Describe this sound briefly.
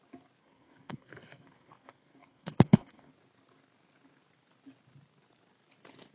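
Crows pecking and picking at mealworms and peanuts on a wooden platform feeder: irregular tapping and clicking of beaks.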